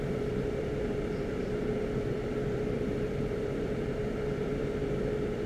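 Hot air rework station blowing steadily on a chip's reballing stencil: a constant hiss of air with a steady hum. The dry solder paste under it is close to reflowing into balls.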